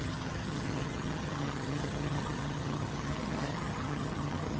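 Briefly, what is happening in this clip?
Motorcycle engine running while riding over a rough dirt road, with wind rushing over the microphone. A few sharp knocks from bumps come through.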